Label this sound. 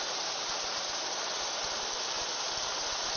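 wind and spray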